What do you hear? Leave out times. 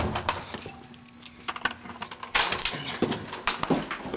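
Clattering.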